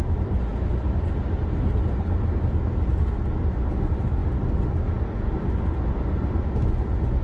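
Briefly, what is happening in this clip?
Car cruising at highway speed: a steady low drone of tyre and road noise with engine hum, heard from inside the car, with faint light ticks now and then.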